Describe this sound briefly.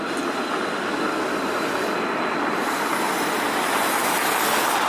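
Street traffic with a light rail tram running past on its track, a faint high whine early on.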